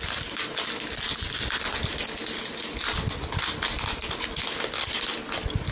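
Foil trading-card booster pack being torn open and handled, its wrapper crinkling in many quick, irregular crackles.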